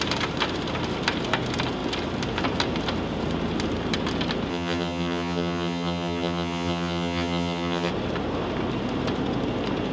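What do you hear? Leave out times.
Vibrafloor silo reclaimer running under a bin of crystal potash: a steady noisy rumble with a low hum.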